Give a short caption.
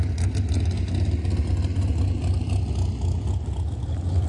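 Drag racing cars' engines.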